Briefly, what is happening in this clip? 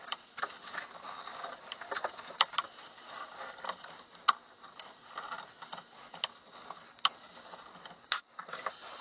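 Wooden-handled chisel paring and scraping wood out of the drilled hole in a birch log held in a bench vise: a long run of crisp scraping cuts and small clicks, cut off abruptly a few times.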